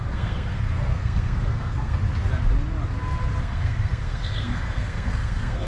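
A steady low rumble with faint voices.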